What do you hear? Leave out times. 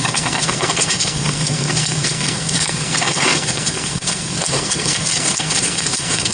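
Fibre-tip pen (Monami Plus Pen 3000) scratching across paper in short strokes.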